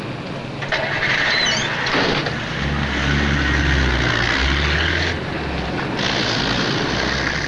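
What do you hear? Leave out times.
A 1940s taxicab.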